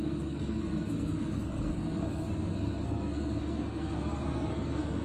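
Halla 130 wheel excavator's diesel engine running steadily, heard from inside the cab, with a faint wavering whine in the second half as the boom and bucket work soil.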